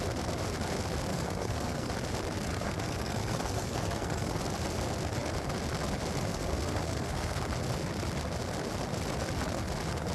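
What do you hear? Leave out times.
Motorcycle at highway speed: steady engine drone mixed with wind rush on the microphone, unchanging throughout.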